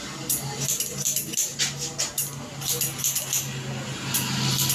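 Barber's scissors snipping hair: short sharp snips at an irregular two or three a second, over a steady low hum.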